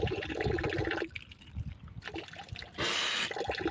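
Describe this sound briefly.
Spring water running and splashing.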